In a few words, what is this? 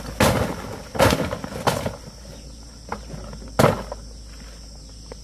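rustling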